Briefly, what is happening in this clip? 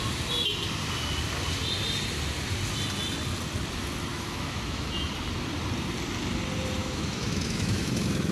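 Street traffic on a wet road.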